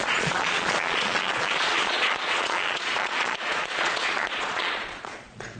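Audience applauding, with a dense patter of many hands clapping that fades out near the end.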